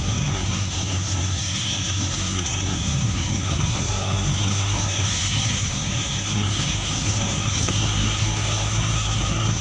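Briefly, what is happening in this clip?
Engine of the open-sided vehicle being ridden in, running steadily as it drives, with a steady hiss of tyres on the rain-wet road.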